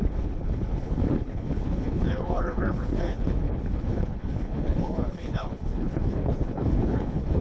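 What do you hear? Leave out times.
Wind rushing and buffeting over the microphone of a camera mounted on a moving motorcycle at road speed, with the bike's engine running steadily underneath.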